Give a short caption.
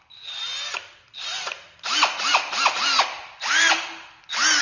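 A 20V cordless drill/driver running free with an empty chuck, its motor and gearbox whining and winding up in pitch each time the trigger is pulled.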